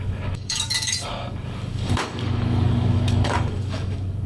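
A paper plate and plastic fork dropped onto a hard floor: a brief clatter about half a second in, then a sharp knock about two seconds in.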